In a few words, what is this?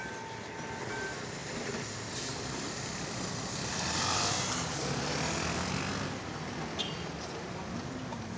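train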